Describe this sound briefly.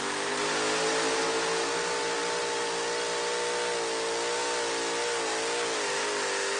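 Supercharged Arias hemi V8 of a super modified two-wheel-drive pulling truck at full throttle under load from the sled.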